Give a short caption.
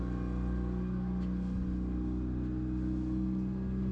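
Outboard boat motor running steadily, its pitch shifting slightly now and then.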